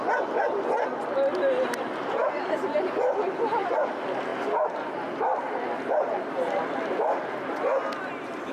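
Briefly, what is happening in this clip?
People talking, with a dog barking repeatedly in short, high yaps.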